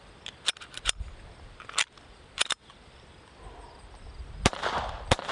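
Hi-Point CF380 .380 pistol: light metallic clicks of the gun being handled, then sharp gunshots. The two loudest shots come about half a second apart near the end.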